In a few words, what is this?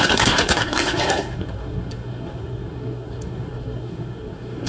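plastic bag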